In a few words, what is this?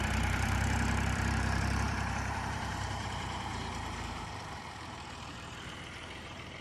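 backhoe loader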